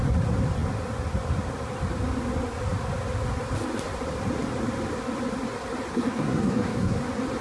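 A swarm of honey bees in flight just after leaving its hive, the many bees together making a steady, dense buzzing hum.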